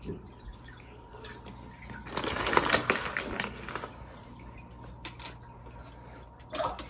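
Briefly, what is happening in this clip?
Aquarium filter water trickling and dripping steadily over a low pump hum.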